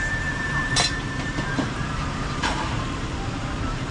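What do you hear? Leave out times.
Steady rumble of street traffic.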